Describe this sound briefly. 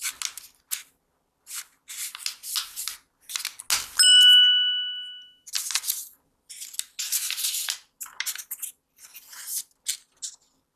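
Origami paper being folded and creased by hand, with short crackles and rustles as it is pressed and turned.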